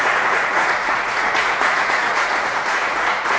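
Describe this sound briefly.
Audience applauding.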